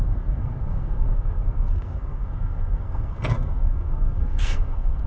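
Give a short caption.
Engine and tyre noise heard inside a Nissan sedan's cabin while driving on the open road.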